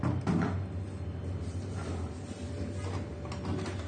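Plastic housing of a Kyocera laser printer knocking against a wooden workbench as it is handled and set down: two knocks close together near the start, the second the loudest, then a few faint handling clicks.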